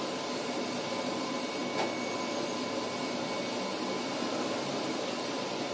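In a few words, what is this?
room noise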